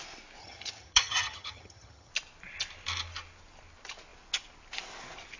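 Eating sounds: chewing and mouth noises, with metal chopsticks clicking and scraping against a pan of beef bulgogi as meat is picked up, including a sharp click a little under a second in.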